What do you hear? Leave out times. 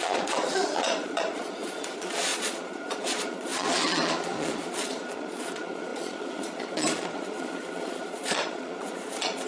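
Irregular metal knocks, clanks and scrapes as the edger's steel blade guard housing is forced by hand back into place on the machine.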